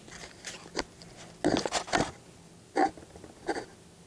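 A sharp click about a second in, then a few short scuffs and knocks close by.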